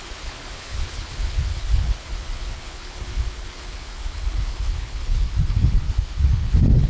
Boone, NC, USA - Rainy Day Living
Rainy day, wind, dogs, water, footsteps. Zoom Recorder